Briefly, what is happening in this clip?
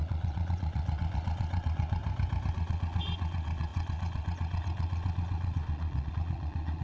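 T-25 tractor's two-cylinder air-cooled diesel running steadily under load with a fast, even beat as it pulls a harrow across a field.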